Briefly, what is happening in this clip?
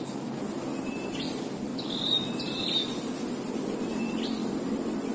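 Tropical stream-bank ambience: a steady high insect drone, crickets or cicadas.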